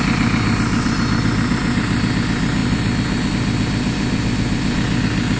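Whirlpool top-loading washing machine running with a steady low rumble and a fine, rapid flutter.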